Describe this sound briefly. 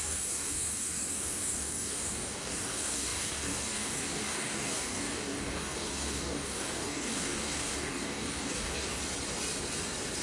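Cars of a Union Pacific intermodal freight train rolling past: a steady, loud rumble of wheels on rail that stays at one level throughout, with a thin high tone over the top.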